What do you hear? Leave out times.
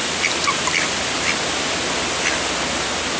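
Mallard ducks quacking in short, scattered calls on a pond.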